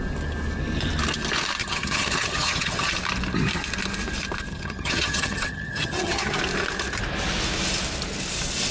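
Bag or wrapping rustling and crinkling as it is handled, with many short crackles throughout.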